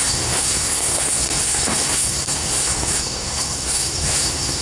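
Crickets chirring steadily, with a scatter of light clicks and taps as strips of venison are handled on a wooden stick rack.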